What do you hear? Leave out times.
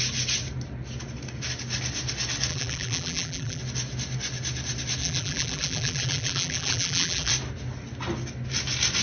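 Bristle brush scrubbing a soft foam bath toy: fast back-and-forth scratchy strokes, broken by a few short pauses.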